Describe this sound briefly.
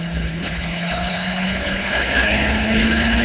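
Radical SR3-RSX race car engine heard from the cockpit under racing load.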